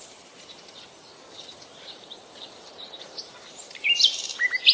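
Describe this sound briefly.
Songbirds singing.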